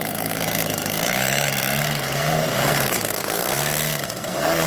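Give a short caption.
ZDZ 180 twin-cylinder two-stroke gas engine of a 40% scale Extra 300 RC aerobatic plane, swinging a 32x12 propeller in flight.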